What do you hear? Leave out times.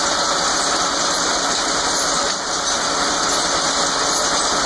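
Frick circular sawmill running, with steady mechanical noise and a squeal.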